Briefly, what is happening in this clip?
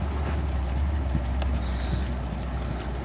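Hoofbeats of a horse cantering on a sand arena, over a steady low rumble.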